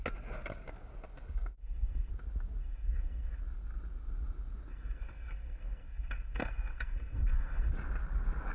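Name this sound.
skateboard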